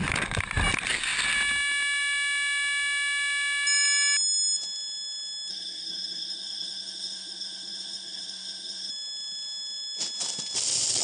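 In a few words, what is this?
engine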